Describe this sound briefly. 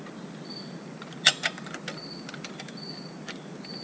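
Scattered light clicks and taps of small metal and plastic parts as a chainsaw's chain brake band and lever assembly are worked by hand into the crankcase. A cricket chirps steadily behind, in evenly spaced chirps.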